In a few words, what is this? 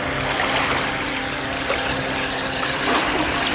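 rc boat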